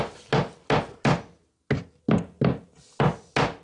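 Hammer tapping a stair riser up into the groove of the staircase string: a run of sharp knocks on wood, about three a second, with a short pause a little before halfway.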